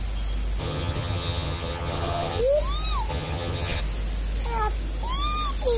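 Young puppy whining: a few short, high cries that rise and fall in pitch, one about two seconds in and two or three more near the end.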